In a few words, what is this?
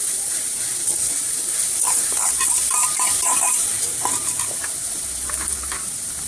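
spoon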